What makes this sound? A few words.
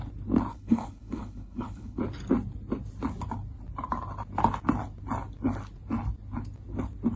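chewing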